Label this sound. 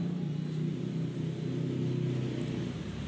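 engine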